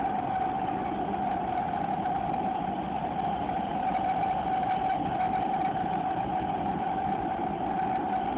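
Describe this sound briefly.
Interior noise of a Siemens Inspiro metro car: a steady whine over a low rumble.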